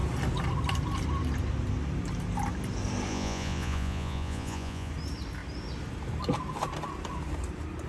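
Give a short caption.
Orange juice pouring from a carton into a plastic cup. Later comes a run of light clinks and taps as a metal spoon stirs in the cup.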